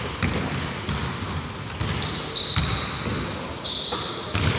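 A basketball game in play: the ball thuds on the court about once a second, with short high-pitched sneaker squeaks on the floor that thicken in the second half.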